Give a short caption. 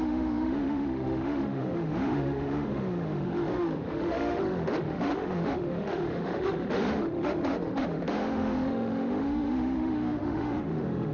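Motocross bike engine revving hard, its pitch repeatedly climbing and dropping with throttle and gear changes, heard close up from the rider's helmet. Short rough knocks and buffeting on the microphone come and go throughout.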